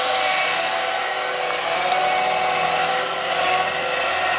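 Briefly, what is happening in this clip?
Caterpillar compact track loader running while it works topsoil.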